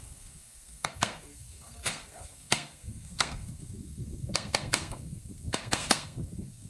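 Wood chisel chopping into an MDF board, a sharp crack with each stroke, about fourteen strokes at an uneven pace, often two in quick succession.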